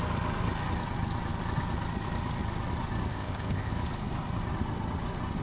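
Honda 30 hp four-stroke outboard motor running steadily on a small aluminium boat.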